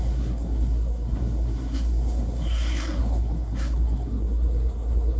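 A steady low rumble, with a few faint brief swishes over it.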